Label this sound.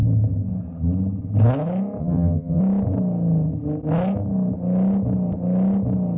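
car exhaust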